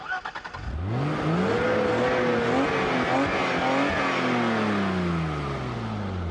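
Riding lawn mower's small engine being started: a brief rattle of cranking, then it catches about a second in and revs up. It runs high for a few seconds, then slowly drops in pitch near the end.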